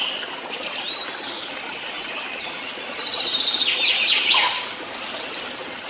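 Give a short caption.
Birds chirping and singing over the steady sound of running water.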